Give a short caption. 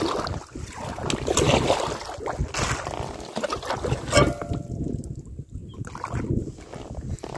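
A packraft drifting and being paddled down a creek: water sloshing and splashing against the boat.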